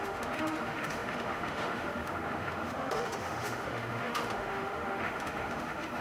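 Paella broth simmering steadily in a wide paella pan, a constant bubbling hiss. A single sharp clink about two and a half seconds in, and a lighter one about a second later.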